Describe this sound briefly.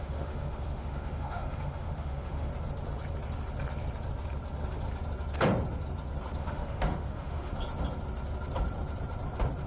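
Bucket truck's engine idling steadily, with about five sharp knocks and clicks from its metal utility-body compartment doors and latches being worked.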